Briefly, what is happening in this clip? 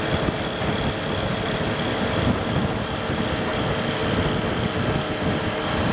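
2018 Triumph Street Triple RS's inline-three engine at a steady cruise with heavy wind rush; the engine note holds nearly constant, with only slight drifts in pitch.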